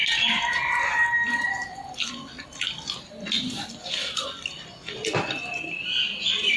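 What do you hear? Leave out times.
Mouth sounds of eating rice and curry by hand: chewing, with sharp wet smacks and clicks scattered through.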